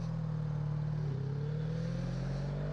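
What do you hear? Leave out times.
1983 Honda V65 Magna's 1100 cc V4 engine under way on the road.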